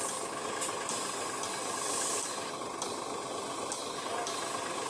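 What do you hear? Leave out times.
Narrow-gauge steam locomotive moving off slowly.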